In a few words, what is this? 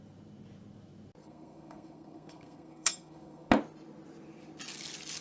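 spoon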